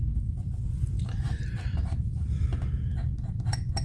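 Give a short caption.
Paper pieces and small crafting tools being handled on a desk.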